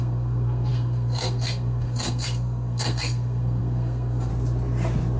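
Ceiling fan running with a steady low electric motor hum. Three quick pairs of sharp clicks come between about one and three seconds in.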